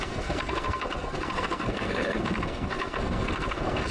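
The ENGWE X20 e-bike's front suspension fork clatters as the bike rides over a bumpy dirt road: a rapid, irregular rattle over a low rumble of tyres and wind, with a steady whine beneath it. The clatter is the fork's known noise fault.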